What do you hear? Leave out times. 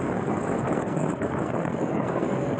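Steady wind rush over the microphone of a moving motorcycle, blended with its road and engine noise, even and unbroken throughout.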